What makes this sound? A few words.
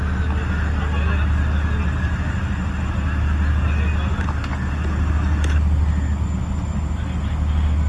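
distant voices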